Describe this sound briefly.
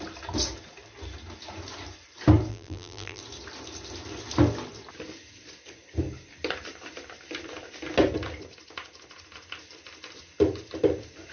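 Water splashing.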